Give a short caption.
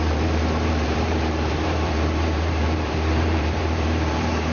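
Cessna 172 Skyhawk's piston engine and propeller at full takeoff power, heard from inside the cabin: a loud, steady drone through the takeoff roll and lift-off.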